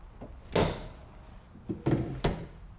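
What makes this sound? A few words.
person climbing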